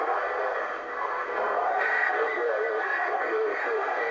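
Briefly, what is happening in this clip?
A man's voice coming in over a Cobra 148 GTL CB radio's speaker on channel 6 (27.025 MHz): a thin, narrow-band voice from a distant station talking without a break, too distorted to make out words.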